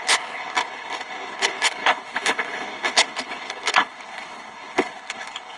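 Wooden rolling pin rolling out soft dough on a wooden board, faint, broken by two sharp knocks about two seconds apart.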